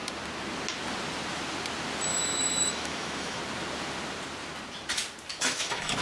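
Steady shop background hiss with a single sharp click about half a second in, then a run of bumps and knocks from about four and a half seconds in as the camera is picked up and moved.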